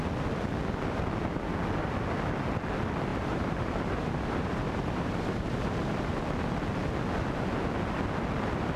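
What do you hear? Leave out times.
Single-engine light aircraft in cruise: the propeller engine's drone mixed with heavy wind rush on an exposed microphone, as a steady, unbroken noise.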